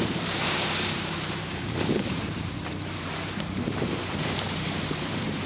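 Moving boat at sea: wind gusting on the microphone and water rushing past the bow, over the steady low hum of the boat's engine.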